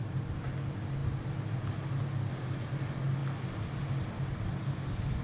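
City traffic noise dominated by a steady low engine hum, with a brief high thin squeal about half a second in.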